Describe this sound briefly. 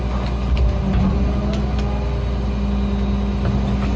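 Rear-loader garbage truck running.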